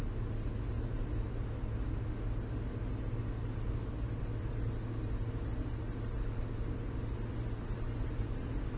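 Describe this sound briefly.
Steady low rumble of a car driving along a highway, heard from inside the cabin: tyre and engine noise at cruising speed.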